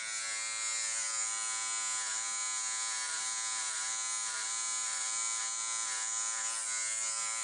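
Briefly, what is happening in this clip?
Small Wahl electric hair clipper running steadily, buzzing at an even pitch as it cuts short hair at the nape. Its pitch sags slightly now and then as the blades take up hair.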